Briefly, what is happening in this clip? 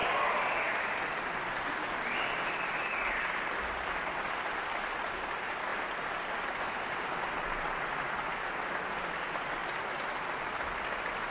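Audience in a concert hall applauding, breaking out abruptly from silence and carrying on steadily.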